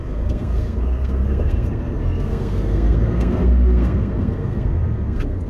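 Car running at low speed, heard from inside the cabin as a steady low engine and road rumble, with a brief louder low rumble about three and a half seconds in.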